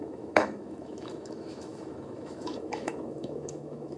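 Metal ladle serving bean soup from a stainless steel pot: one sharp clink about half a second in, then a few lighter clicks and wet squishing of thick soup being scooped.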